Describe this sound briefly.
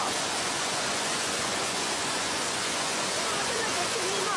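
A swollen, muddy river in flood rushing past, a steady, loud noise of fast water.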